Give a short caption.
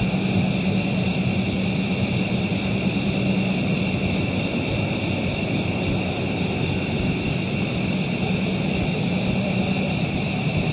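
Steady night-time insect chorus: several constant high-pitched chirring bands, over a low steady hum.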